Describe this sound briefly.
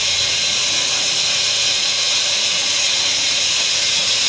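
Sugarcane bud cutting machine (Quantum Innovations RYA 20) running: a steady, high, even whir from its motor and drive.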